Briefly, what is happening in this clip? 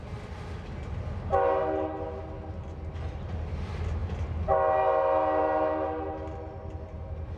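Freight cars rolling by on jointed rail while the diesel locomotive ahead sounds its horn in the grade-crossing pattern: long, long, short, long.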